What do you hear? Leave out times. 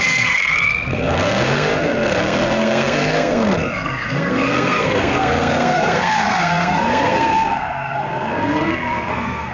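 Dodge muscle cars doing donuts: the engine revs up and down in repeated surges while the tyres screech and spin.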